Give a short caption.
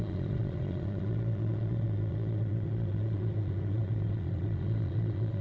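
A vehicle's engine running steadily, heard from inside its cab as it moves slowly.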